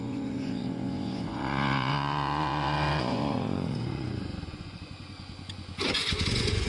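Motorcycle with an aftermarket exhaust accelerating along the road, its engine note climbing in pitch and then falling away. A sudden louder burst of engine noise comes in near the end as it draws close.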